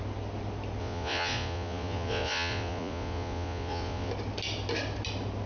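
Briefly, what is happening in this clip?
Metal tongs clinking against a frying pan and a plate as stir-fried vegetables are lifted out and served.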